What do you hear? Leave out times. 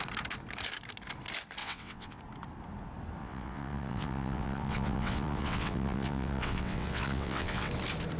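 Crackling and clicking of a clear plastic sticker sheet and puffy stickers being handled.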